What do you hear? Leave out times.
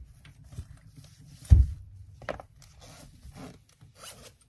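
Packing noises: rustling and zipping as a tablet goes into a padded fabric sleeve and the sleeve is pushed into a nylon backpack.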